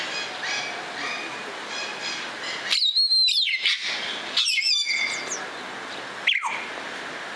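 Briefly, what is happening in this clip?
Congo African grey parrot whistling.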